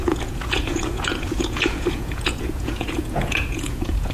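A person chewing food with the mouth closed, heard close up: faint, irregular wet clicks and smacks about twice a second.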